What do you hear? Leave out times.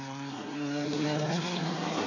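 Several Cupra Leon Competición TCR race cars with 340 hp 2.0-litre turbocharged four-cylinder TSI engines accelerate hard on track, their engine notes climbing and dropping as they shift through the sequential gearbox.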